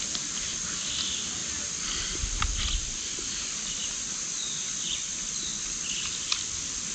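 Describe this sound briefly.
Steady outdoor insect buzzing with scattered short high chirps.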